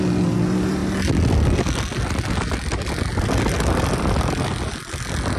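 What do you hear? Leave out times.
Off-road vehicles' engines revving up and down as they drive over sand dunes.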